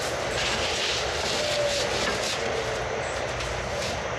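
A few light clicks and taps of a black metal garden trellis frame being handled and shifted into place, over a steady low background hum.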